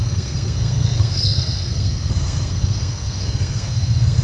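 Steady low rumble of outdoor background noise, with a short two-note bird chirp about one and a half seconds in and a few faint high chirps.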